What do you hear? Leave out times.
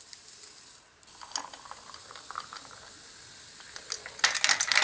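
Powdered drink mix shaken from a stick packet into a glass.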